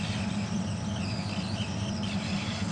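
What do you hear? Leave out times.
Hot air rework station running steadily, blowing hot air onto a chip on a desktop motherboard: a constant low drone with a faint steady whine over it.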